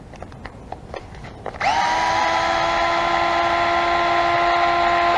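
Cordless electric screwdriver spinning out one of the four screws that hold an RC truck's differential case together, a steady motor whine of about three and a half seconds that rises briefly as it spins up and stops abruptly. A few light handling clicks come before it.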